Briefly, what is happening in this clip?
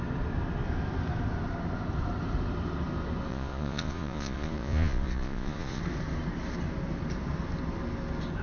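Tokyo Metro 02 series subway train running between stations, heard from inside the car: a steady rumble of wheels and running gear with a faint steady motor tone.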